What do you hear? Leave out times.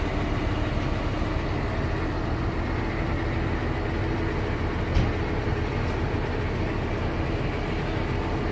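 Heavy vehicle engine running steadily at idle during crane loading of a cable drum.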